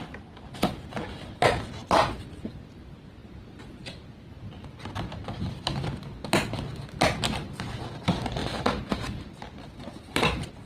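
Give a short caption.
Die-cut paper sticker pieces being pushed out of a card sheet and peeled, with scattered sharp paper snaps and clicks between stretches of soft rustling as the sheet and pieces are handled.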